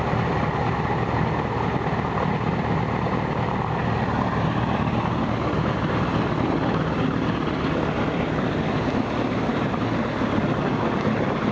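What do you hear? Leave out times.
Ilyushin Il-14T's Shvetsov ASh-82T radial engine running steadily on the ground, one engine only, with the other engine not yet started.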